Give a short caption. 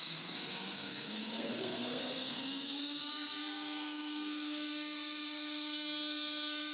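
Automatic-tool-changer spindle of a CNC router.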